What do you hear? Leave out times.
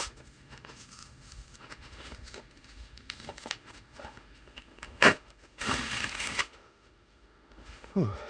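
Cardboard book mailer being torn open by hand.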